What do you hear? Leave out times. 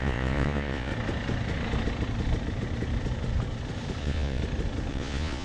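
Dirt bike engine running while being ridden along a dirt trail, a steady engine noise with its level swelling and dipping slightly.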